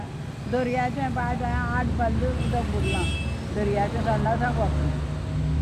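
Voices of people talking in the street, over a steady low rumble of road traffic.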